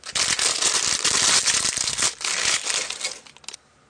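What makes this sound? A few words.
plastic bag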